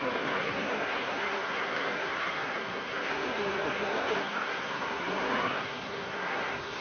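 Garden hose nozzle spraying a jet of water against a car's body panels: a steady rushing hiss that wavers as the stream moves, easing a little about five and a half seconds in.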